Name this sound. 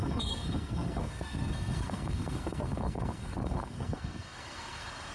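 road traffic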